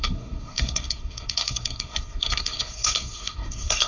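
Computer keyboard keys pressed in quick, irregular succession, a run of light clicks with a few louder strokes about one and a half, three and four seconds in.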